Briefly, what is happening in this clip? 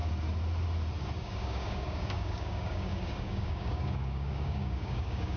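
Scania N94UD OmniDekka double-decker bus's diesel engine pulling under way, heard from the upper deck.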